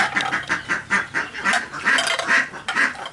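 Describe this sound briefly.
Close-up eating sounds.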